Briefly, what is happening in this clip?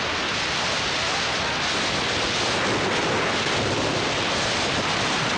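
Loud, steady wind blowing across a phone's microphone on a moving car, covering every other sound.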